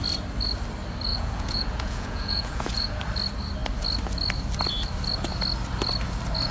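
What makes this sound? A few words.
cricket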